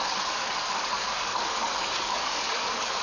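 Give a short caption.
Steady rushing hiss of background noise, even throughout.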